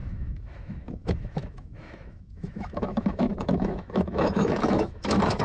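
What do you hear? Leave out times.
Gear being handled on a plastic paddleboard deck: scattered knocks and thunks.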